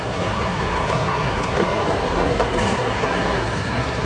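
Steady outdoor background noise with a faint mechanical hum of a few steady tones through the middle.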